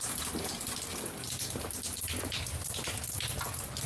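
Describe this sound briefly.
Wellington boots wading through shallow floodwater.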